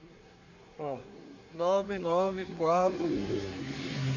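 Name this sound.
vehicle engine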